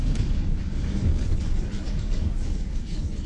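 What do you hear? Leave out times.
CTA 5000-series rapid-transit car running, heard from inside.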